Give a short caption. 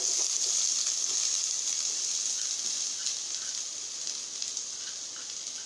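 Chopped onion dropped into hot oil in a frying pan.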